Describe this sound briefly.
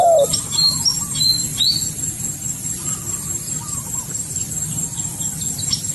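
Spotted doves cooing.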